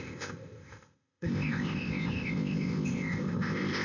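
Background noise cuts out briefly about a second in, then outdoor ambience returns with a quick series of short, faint bird chirps.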